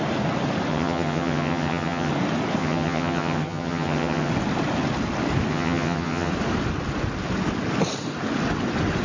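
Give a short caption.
Small snowmelt-fed mountain brook running over rocks: a steady rush of water.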